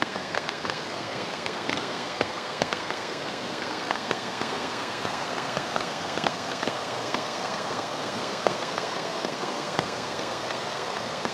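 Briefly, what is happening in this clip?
Steady rain falling in woodland.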